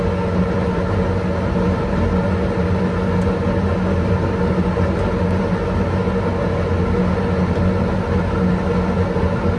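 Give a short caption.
Steady mechanical hum of a kitchen range hood fan running at a constant speed.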